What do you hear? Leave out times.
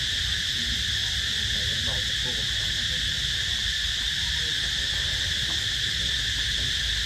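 Steady, high-pitched drone of an insect chorus, unbroken throughout, with a few faint short calls here and there.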